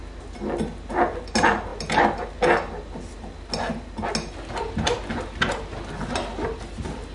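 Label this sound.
spatula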